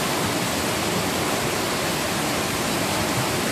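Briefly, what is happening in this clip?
Shallow rocky stream rushing steadily over stones.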